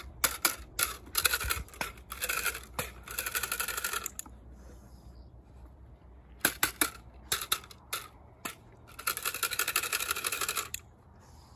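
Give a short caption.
Wooden clatter stick shaken and tapped, giving runs of sharp clacks and three longer rattling stretches.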